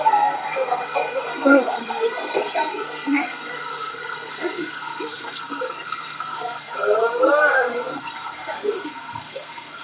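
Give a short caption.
Indistinct voices in the background over a steady electrical hum.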